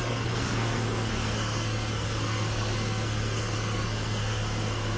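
Steady in-flight drone of a Cessna 180's six-cylinder Continental O-470 engine and propeller, an even rushing noise over a constant low hum.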